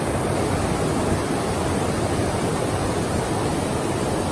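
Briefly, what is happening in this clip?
A fast mountain creek rushing over rocks: a steady, unbroken rush of white water.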